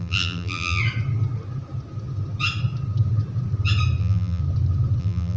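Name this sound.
bird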